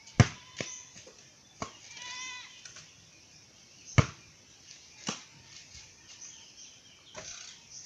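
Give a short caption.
A basketball thudding as it bounces on hard dirt and strikes a wooden backboard.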